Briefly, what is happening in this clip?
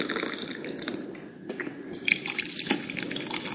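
Hot water pouring from an electric kettle into glass beakers, filling each to 200 millilitres.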